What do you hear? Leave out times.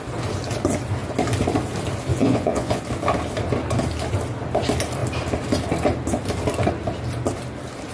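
Hands kneading soft, oiled naan dough in a stainless steel bowl: irregular squishing and slapping against the metal, over a steady low hum.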